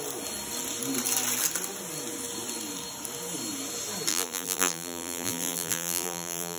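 Bagless upright vacuum cleaner running on carpet as it is pushed back and forth, its motor hum wavering up and down in pitch. A couple of sharp clicks come about four and a half seconds in.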